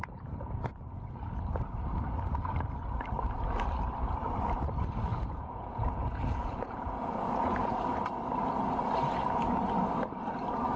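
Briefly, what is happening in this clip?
Underwater sound in a swimming pool: a dense, muffled rumble and gurgling of water churned by a swimmer's freestyle strokes and kicks, with a steady faint tone underneath.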